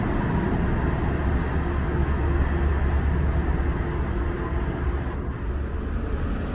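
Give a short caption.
Steady low rumble of a passing train.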